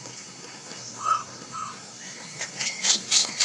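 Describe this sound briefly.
Baby macaque crying in short, high-pitched squeaks that come in quick runs of two to four.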